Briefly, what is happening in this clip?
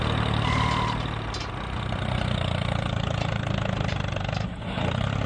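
Tractor engine running steadily with a low rumble.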